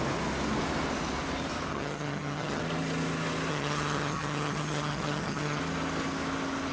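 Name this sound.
diesel locomotive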